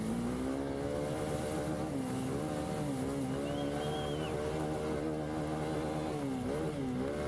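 Hero Xpulse 200's single-cylinder four-stroke engine being ridden hard in an off-road race. Its pitch climbs and drops several times as the throttle is opened and closed.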